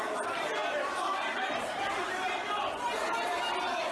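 Crowd chatter: many people talking at once in a crowded room, a dense babble of overlapping voices with no single voice standing out.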